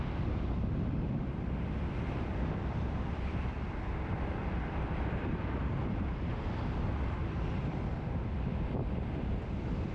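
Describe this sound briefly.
Steady road traffic: engines and tyres of passing vehicles, with a constant low rumble.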